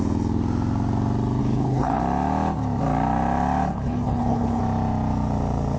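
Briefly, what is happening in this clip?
Harley-Davidson bagger's V-twin engine running under way, heard from on the bike.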